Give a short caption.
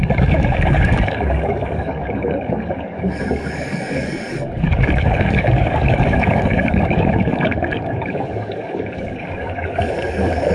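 Rushing, bubbling water that starts and stops abruptly, with three brief hissing bursts in it.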